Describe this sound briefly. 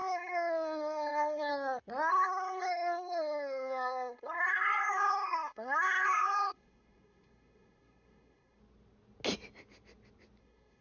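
A domestic cat giving about five long, drawn-out meows one after another, each sliding down in pitch.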